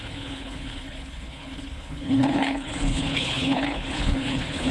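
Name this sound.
car engine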